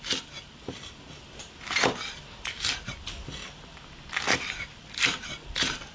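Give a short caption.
Kitchen knife chopping local chili peppers on a cutting board.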